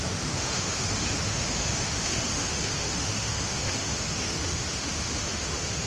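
Steady hiss of forest background sound, strongest high up, with a few faint small ticks.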